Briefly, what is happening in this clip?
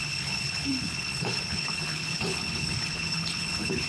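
Baby monkeys shifting about on a person's shoulder and lap: a few soft clicks and rustles and faint short sounds, over a steady high-pitched whine.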